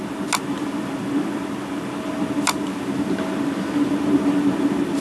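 Three sharp single clicks of a computer mouse, a couple of seconds apart, over a faint steady hum.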